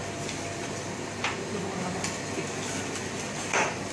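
Sharp clicks of catheter equipment being handled on an instrument table, a faint one about one and a half seconds in and a loud one near the end, over a steady background hum.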